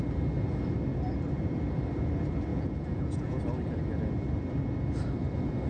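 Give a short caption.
Airbus A321 cabin noise in climb, heard from a window seat over the wing: the IAE V2500 turbofan engines and airflow make a loud, steady roar with a thin steady whine above it.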